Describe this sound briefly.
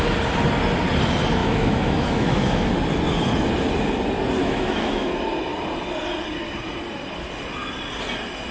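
Brussels Metro train pulling into an underground station.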